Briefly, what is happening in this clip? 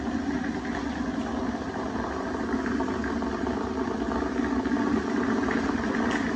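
Cadence Eros Turbo desk fan running steadily on a swapped-in propeller: a constant motor hum and rush of air from the blades.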